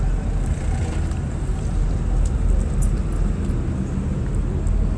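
Steady low outdoor rumble with a few faint light ticks.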